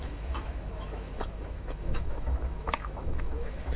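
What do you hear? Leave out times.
Close-up eating sounds: fingers mixing rice and chicken curry on a plate and wet chewing, heard as a run of small clicks.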